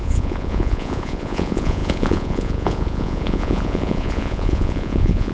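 Mountain bike rolling over a rough dirt and gravel trail: tyre rumble with many scattered clicks and rattles from stones and the bike, under a low rumble of wind on the microphone.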